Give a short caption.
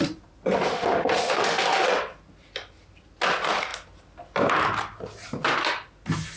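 Cardboard box and foam packaging being handled: rustling and scraping in irregular bursts, with a few short knocks.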